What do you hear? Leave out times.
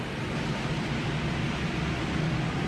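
Go-karts running laps on an indoor track: a steady, dense engine noise.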